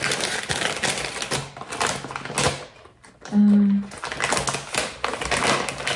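Plastic breast milk storage bag and its packet being handled: quick crinkles and clicks. Near silence falls about three seconds in, then comes a brief hummed 'mm' from a voice, the loudest sound.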